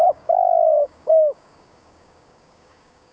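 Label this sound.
dove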